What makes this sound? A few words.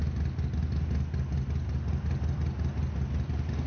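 motorcycle engine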